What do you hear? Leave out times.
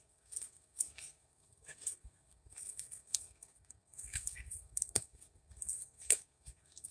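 Kale leaves being snapped and torn off their stalks by hand.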